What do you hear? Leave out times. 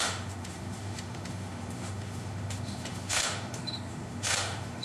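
Still camera taking four shots.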